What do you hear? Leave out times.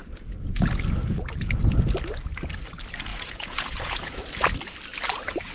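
Long-handled dip net being swept through the water inside a bamboo fish trap and lifted out, with irregular splashes and sloshing.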